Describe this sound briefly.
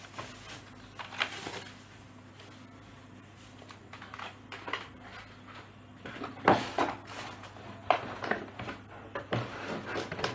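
Cardboard box and plastic wrapping of a keyboard and mouse set being handled during unboxing.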